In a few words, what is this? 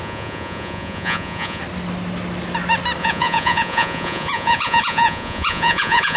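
squeaky toy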